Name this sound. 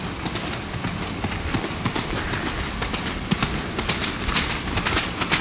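horse hooves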